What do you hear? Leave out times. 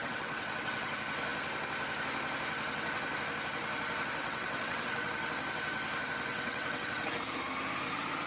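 Riding lawn mower's air-cooled small engine running steadily while its charging output is tested.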